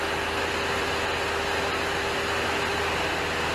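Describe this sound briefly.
Single-engine propeller airplane's piston engine and propeller running steadily in flight, heard loud from inside the cockpit along with the rush of the airflow.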